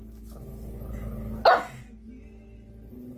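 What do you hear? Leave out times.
Small dog barking: seven short, sharp barks.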